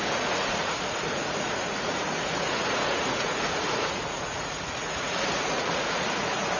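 Surf of waves about a metre high breaking and washing on the Genkai Sea shore, a steady rushing wash, under a constant high-pitched hiss.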